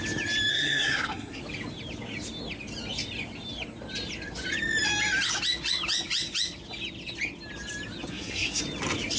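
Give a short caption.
Domestic chickens clucking over a steady low hum.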